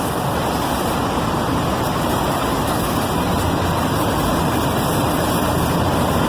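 Steady rushing outdoor background noise, even and unbroken, with no distinct wingbeats or calls standing out.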